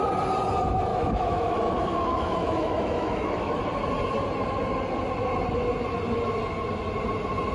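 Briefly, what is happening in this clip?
BART Fleet of the Future electric train pulling in alongside the platform, with a steady rolling rumble and a whine whose several tones fall slowly in pitch as the train slows.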